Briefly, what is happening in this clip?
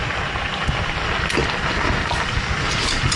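Spaghetti boiling in a skillet of water on a gas stove: a steady bubbling hiss, with a few faint clicks of chopsticks and utensils being handled.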